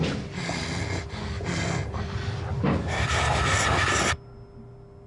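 Horror short film soundtrack playing back: a harsh rush of noise that grows louder, then cuts off abruptly about four seconds in, leaving only a faint hum.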